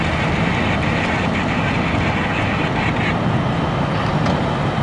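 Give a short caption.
Fire apparatus engines idling, a steady low engine rumble.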